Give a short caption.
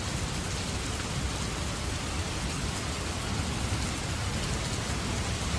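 Heavy downpour of rain falling steadily.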